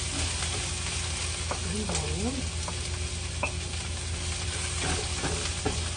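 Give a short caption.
Freshly added sliced onions sizzling in hot oil in a nonstick frying pan, stirred now and then with a wooden spatula that clicks and scrapes against the pan.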